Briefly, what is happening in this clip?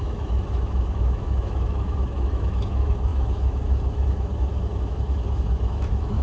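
Car engine idling, a steady low rumble heard from inside the cabin.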